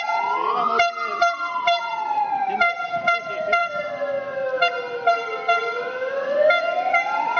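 A siren wailing. Its pitch rises to a peak about half a second in, falls slowly over the next five seconds and rises again near the end. Steady-pitched horn toots start and stop over it, and there are several sharp cracks.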